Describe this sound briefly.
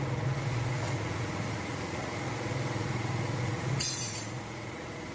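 Steady machine hum.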